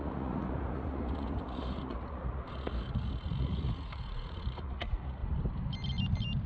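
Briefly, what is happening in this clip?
Bicycle being ridden on the road.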